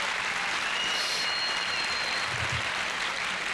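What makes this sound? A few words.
applause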